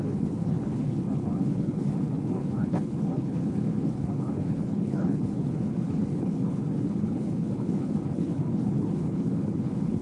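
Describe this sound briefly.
Steady roar of a Boeing jet airliner's engines and rushing air heard inside the passenger cabin during the descent on final approach, with faint passenger chatter beneath it.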